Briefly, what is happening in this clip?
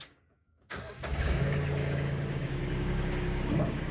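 A few knocks and clicks.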